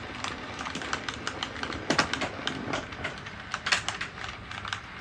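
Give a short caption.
H0 scale model train running on the layout: many small, irregular clicks of its wheels over rail joints and points, faint.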